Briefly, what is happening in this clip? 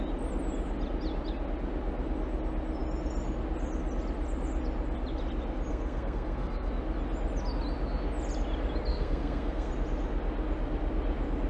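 Class 60 diesel locomotive 60056 approaching at the head of a heavy biomass freight train, its engine rumble growing steadily louder. Small birds chirp over it.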